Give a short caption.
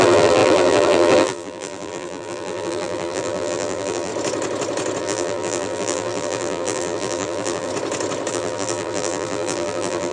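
Electric Singer sewing machine stitching through plush fabric.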